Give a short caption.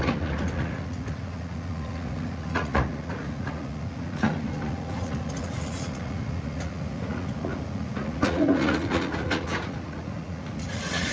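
JCB crawler excavator's diesel engine running steadily under load while its bucket digs into a loose shale rock face, with repeated knocks and clatter of rock and stone tumbling down.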